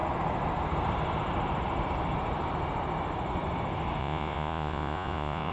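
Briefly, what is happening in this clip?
Twin-engine jetliner's turbofan engines running at taxi power: a steady rumble with a faint high whine, growing slightly louder as the plane taxis closer.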